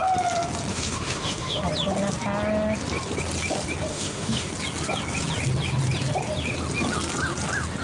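Poultry calling at a farmyard: a rooster crows for about a second at the start, and another pitched call follows about two seconds in. Small birds chirp faintly through the rest, with a quick run of rising chirps near the end.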